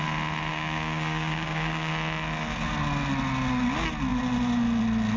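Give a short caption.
A vintage 500 cc class racing motorcycle's engine, heard close up from an onboard camera on the bike.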